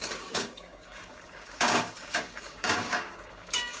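Stainless steel lid and ladle clanking against a cooking pan: a run of sharp metal knocks, the loudest about two seconds in, and a short ringing clank near the end. A pumpkin curry bubbles gently in the open pan.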